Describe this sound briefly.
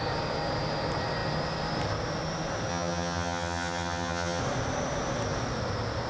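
The motor of a scratch-built foam RC Vulcan model whining in flight, heard through a keychain camera taped to its nose, over a steady rush of wind.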